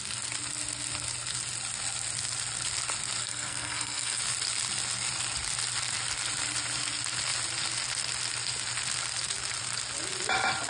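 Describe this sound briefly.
Vegetable-oat cutlets shallow frying in oil in a nonstick pan.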